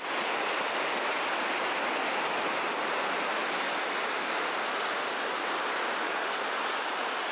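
Steady hiss of sea surf washing onto a sandy beach.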